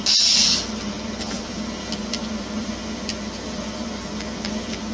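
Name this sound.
power drill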